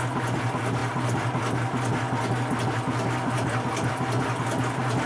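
GE top-loading washing machine running: a steady low motor hum with a rushing noise over it.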